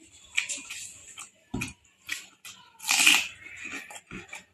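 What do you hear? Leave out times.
Close-up chewing and wet mouth smacks of a person eating rice and fried pork by hand, with squelching as fingers mix the rice. The clicks and smacks are irregular.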